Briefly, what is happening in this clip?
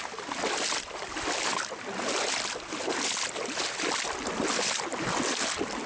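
Wading footsteps of a person in waders walking through shallow water.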